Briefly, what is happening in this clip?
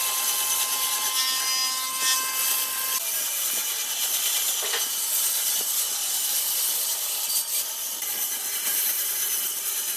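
Band saw running and cutting a curve through a panel of wooden pallet slats: a steady hum and whine over the hiss of the cut, with a few sharp ticks.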